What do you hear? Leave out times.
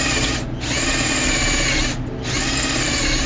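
Cordless drill run against the wall in many short trigger bursts, its motor whine rising in pitch as each burst starts and dropping as it stops.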